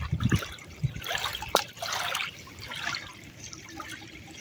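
Shallow lake water lapping and splashing over a pebble shore, with a few low thumps in the first second and a sharp click a little later.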